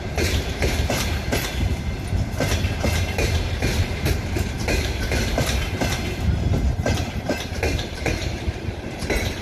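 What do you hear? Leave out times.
Departing passenger train's coaches rolling past, their wheels clattering over rail joints with many sharp irregular clicks over a steady low rumble.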